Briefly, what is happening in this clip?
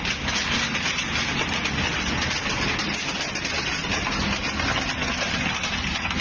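Industrial crushing machine running steadily: a loud, even mechanical noise with dense crackling over a low hum.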